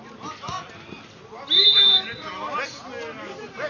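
A referee's whistle gives one short, steady blast of about half a second, a little under two seconds in. It sounds over faint shouts from players and onlookers.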